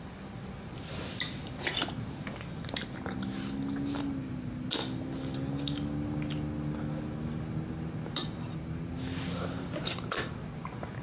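A spoon clinking against a bowl and chewing as someone eats, with a few sharp clinks, the loudest about four and a half seconds in and near the end. A low steady hum lies underneath.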